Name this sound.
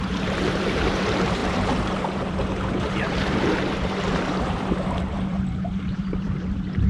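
waves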